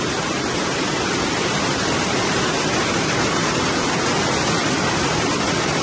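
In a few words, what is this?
waterfall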